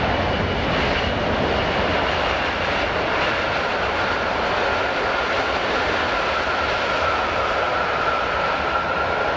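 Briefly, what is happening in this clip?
Boeing 787 airliner's jet engines whining steadily on final approach.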